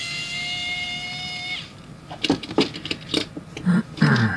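Pen-style electric precision screwdriver whining steadily for about two seconds as it backs out the screw in a Choro-Q toy car's base, then stopping suddenly. Several sharp plastic clicks and knocks follow as the toy's body is pulled off its chassis.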